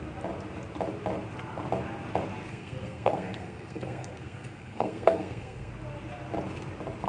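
A hand pressing and patting a chicken drumstick into dry flour coating in a glass bowl: soft, irregular thuds, one or two a second.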